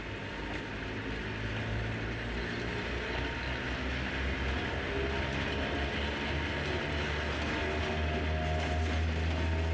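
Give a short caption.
Pair of ED45 electric locomotives moving off with a hopper freight train, running with a low rumble and a whine of several steady tones from the motors and gears. It grows steadily louder as the locomotives draw near.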